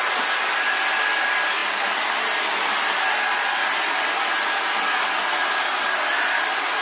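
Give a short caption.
Upright vacuum cleaner running steadily: a constant high motor whine over a rush of air.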